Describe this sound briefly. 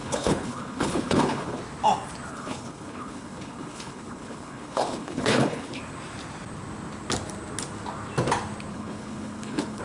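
Skateboard knocking and clacking on a concrete driveway: a string of sharp, irregular knocks and slaps from the deck, tail and wheels hitting the ground as tail drops are tried, with quieter stretches of steady hiss between them.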